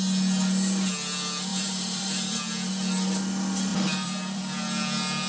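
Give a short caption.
Table saw running with its blade cutting through sheets of 18 mm birch plywood: a steady motor hum under the noise of the cut.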